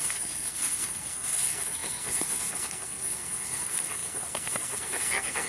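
Dog panting softly close by.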